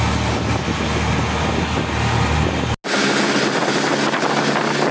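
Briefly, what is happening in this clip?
Auto-rickshaw engine running steadily on the move, with wind rushing over the microphone.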